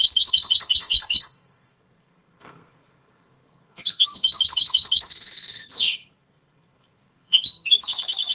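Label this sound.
goldfinch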